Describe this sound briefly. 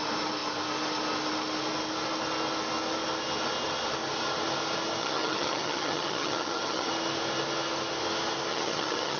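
Clicks and knocks as the motor top is fitted onto a small electric blender's bowl.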